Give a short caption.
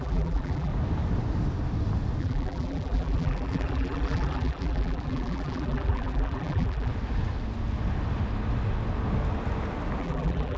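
Jeep SUV driving on a mountain road: steady tyre and wind noise with a faint engine hum, and wind rushing over the microphone.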